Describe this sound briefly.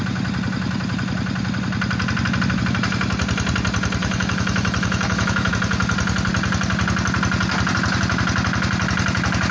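Two-wheel hand tractor's engine running steadily at idle.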